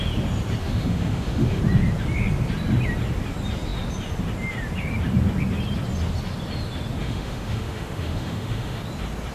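Light rain with a steady low rumble beneath it, and birds chirping in short gliding calls every second or so.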